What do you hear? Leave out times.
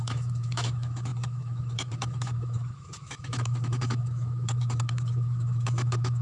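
Mallet striking a wood chisel as it cuts the trigger channel into a wooden buttstock: irregular knocks, sometimes in quick runs, over a steady low hum.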